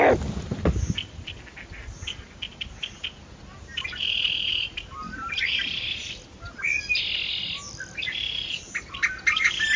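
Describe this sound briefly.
Small birds chirping and trilling in short repeated phrases.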